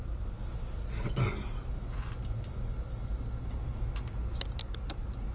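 Small metal tools being handled on a workbench: a brief rustle about one and a half seconds in, then a few light metallic clicks about five seconds in, over a steady low hum.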